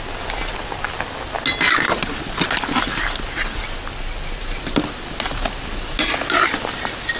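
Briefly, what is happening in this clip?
Metal ladle clinking and scraping against an aluminium cooking pot as boiled shoots are scooped out, about eight irregular knocks, some ringing briefly, over the steady hiss of the steaming pot on the wood fire.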